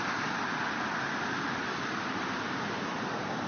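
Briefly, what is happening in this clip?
Street traffic passing.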